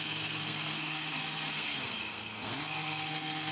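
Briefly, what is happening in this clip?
Gas hedge trimmer's small engine running at high throttle while cutting shrubs. It eases off and revs back up several times.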